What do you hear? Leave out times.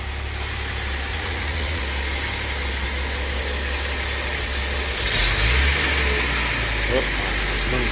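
Datsun L28 fuel-injected straight-six starting from cold.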